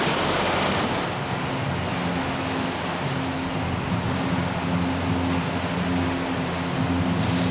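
Motor boat underway: the engine's steady low hum under the rush of water along the hull, with wind on the microphone.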